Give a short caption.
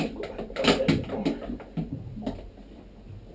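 Irregular clicks, taps and knocks of hard plastic trim being fitted by hand at the base of a Vacuflush marine toilet, the foot-pedal cover sliding over its metal arm.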